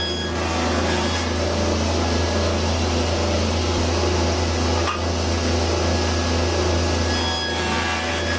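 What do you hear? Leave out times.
Table saw with a flat-top blade running steadily while hardwood is fed through it in repeated passes to cut a wide, flat-bottomed groove.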